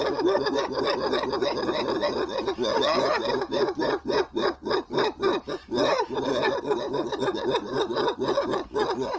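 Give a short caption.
Several voices laughing and shrieking over one another in a continuous jumble, without clear words.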